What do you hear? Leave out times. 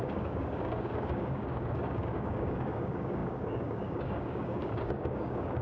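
Aerial fireworks shells bursting in rapid succession, their booms running together into a continuous low rumble.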